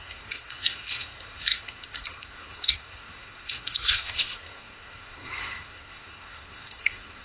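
Small metal lock parts clicking faintly as the key and core of a disassembled Bramah-style cylinder lock are worked by hand: a scatter of separate sharp clicks, loudest about half a second in and again about three and a half seconds in, thinning out after that.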